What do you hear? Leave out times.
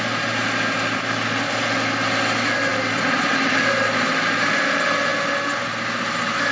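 Diesel engine of a small Mitsubishi crawler bulldozer running steadily as the blade pushes a pile of soil.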